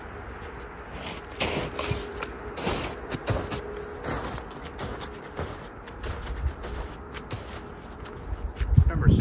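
Footsteps crunching through snow at an uneven pace, walking away, with a heavier thump near the end as he steps up onto the logs.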